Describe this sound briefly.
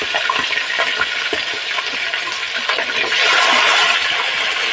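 A few metal clinks of a utensil against a steel bowl of raw fish heads.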